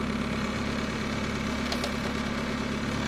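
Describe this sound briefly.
Engine of a small hydraulic loader running steadily at idle while its forked arm holds a machine.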